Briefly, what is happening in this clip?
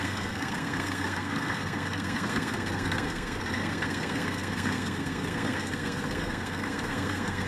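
Rice combine harvester's engine running steadily, a constant mechanical hum.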